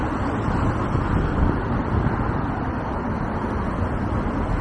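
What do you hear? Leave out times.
Steady rushing wind on the microphone of a camera riding on a moving bicycle, mixed with the running of car traffic on a busy multi-lane road.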